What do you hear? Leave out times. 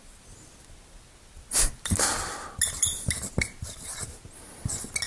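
Dry-erase marker writing on a whiteboard.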